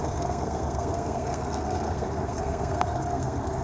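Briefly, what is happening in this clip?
Steady mechanical hum.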